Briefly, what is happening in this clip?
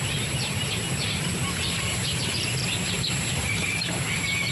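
Open-field ambience: many short bird chirps and calls scattered throughout, over a steady high insect drone and a low rumble.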